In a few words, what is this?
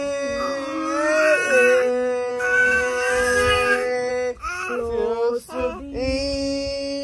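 singing voice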